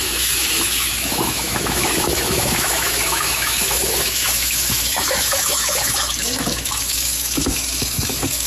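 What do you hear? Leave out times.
Water pouring and splashing into a kitchen sink as a plastic tub of hot soda-ash dye-soak water is dumped out, with tap water running over the tied, dyed shirt on the sink rack.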